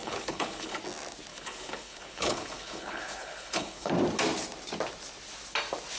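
A door closing about four seconds in, amid scattered footsteps and knocks on a hard floor.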